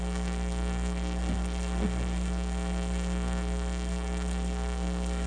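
Steady electrical mains hum in the microphone and sound-system feed: an unchanging low buzz with many evenly spaced overtones.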